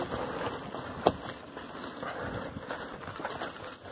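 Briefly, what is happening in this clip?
Bicycle rolling fast over a rough dirt trail: tyres running on dirt and loose stones.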